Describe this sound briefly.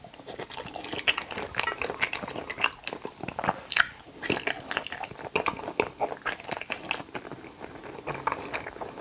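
Close-miked chewing of juice-filled Kororo gummy jellies: a dense run of quick wet, squishy clicks and crackles.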